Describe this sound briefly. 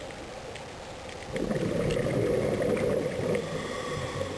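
Underwater recording: a steady faint hiss.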